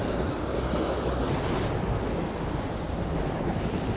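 Small waves washing and splashing against jetty rocks, with wind buffeting the microphone.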